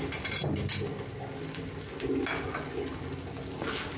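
Cooked rice tipped into a hot wok of frying vegetables, landing with a soft thud about a second in, then a spatula scraping and stirring through it over a low sizzle.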